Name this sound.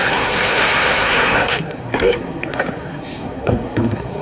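power drill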